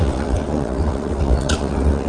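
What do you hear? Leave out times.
A person chewing a mouthful of fried stinky tofu with the mouth closed, with a handful of small wet clicks spread through, over a low steady hum.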